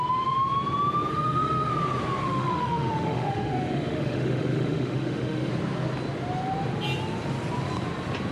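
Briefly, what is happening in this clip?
Emergency-vehicle siren wailing, its pitch sliding slowly down.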